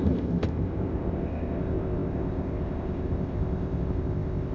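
Steady low rumble with no distinct events, and one faint click about half a second in.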